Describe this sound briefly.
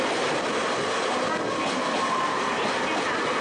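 JR Hokkaido 789 series electric express train slowing into a station as its cars run past close by: a steady rushing of wheels on rail with scattered clicks over rail joints.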